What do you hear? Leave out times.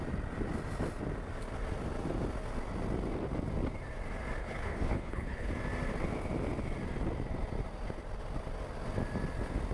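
Motorcycle running at road speed, its engine mixed with a steady rush of wind on the rider's camera microphone.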